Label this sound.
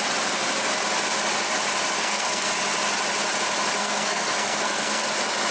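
motorcycle engine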